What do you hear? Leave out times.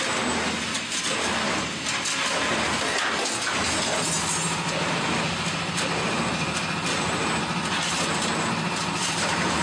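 CNC wire bending machine running: feed rollers drive wire through the straightener into the rotating bending head, forming square stirrups.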